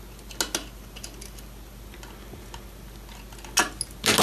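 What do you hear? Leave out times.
Small screwdriver backing two mounting screws out of a plastic switch housing. Mostly quiet.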